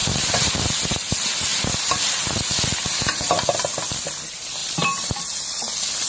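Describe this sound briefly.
Chunks of food sizzling steadily as they fry in a non-stick pan, with frequent short knocks and scrapes of a spatula stirring them.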